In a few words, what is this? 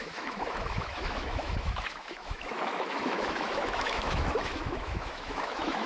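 waves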